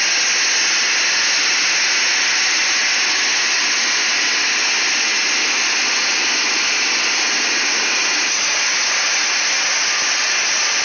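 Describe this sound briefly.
CNC log-sawing machine running loud and steady while sawing a log fed through on its carriage.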